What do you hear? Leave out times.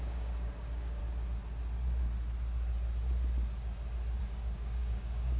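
Ford 302 V8 idling steadily.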